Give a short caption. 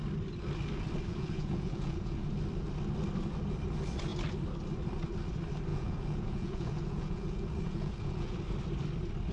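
Mountain bike ridden along a dirt forest trail, heard from a camera mounted on the rider or bike: steady rumble of knobby tyres rolling and wind on the microphone. Occasional sharp knocks from bumps in the trail are the loudest moments.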